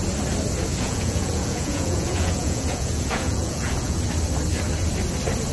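Steady high chirring of insects, with a low hum underneath and a few faint taps about halfway through.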